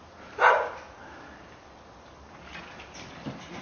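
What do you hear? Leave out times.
Two harsh barking calls from young red foxes.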